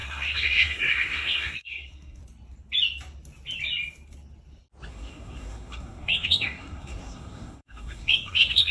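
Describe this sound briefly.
Red-whiskered bulbuls chirping: a dense run of rapid chirps that breaks off abruptly a few times.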